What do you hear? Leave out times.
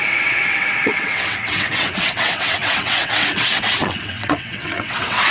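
A table saw running down, its whine slowly falling in pitch.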